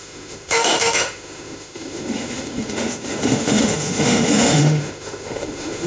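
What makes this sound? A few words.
metal cup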